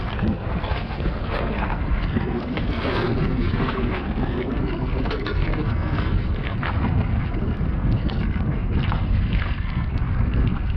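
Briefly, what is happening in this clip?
Choppy lake waves slapping and splashing against a kayak's bow, with many short splashes, over a steady rumble of wind on the microphone.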